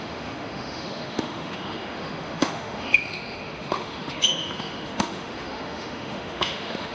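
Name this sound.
tennis ball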